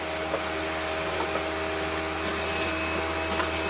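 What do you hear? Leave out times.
Wet sandpaper rubbed by hand over primer on a metal trunk lid, a rapid scratchy rubbing.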